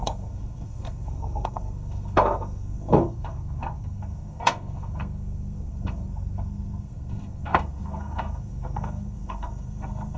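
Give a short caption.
Scattered metal clinks and knocks as large hex-head bolts are fed by hand through the holes in a school bus's steel frame rail, over a steady low hum.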